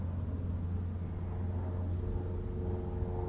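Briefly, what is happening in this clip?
Low wind rumble on an outdoor microphone.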